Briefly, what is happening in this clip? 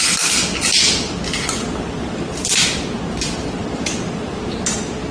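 Close-up eating sounds of picking at and eating crab legs: a few sharp sucks and smacks at the mouth.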